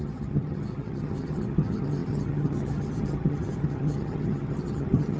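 Marker pen writing on a whiteboard: faint, irregular scratchy strokes as words are written, over a steady low hum.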